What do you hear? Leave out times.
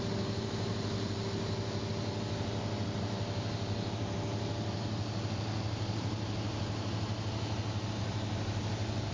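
Cessna 172's piston engine and propeller running steadily in cruise flight, heard from inside the cabin as a constant low drone.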